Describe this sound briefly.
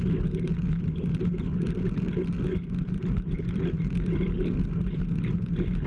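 Steady wind rush and road noise on a bicycle-mounted action camera while riding along a road.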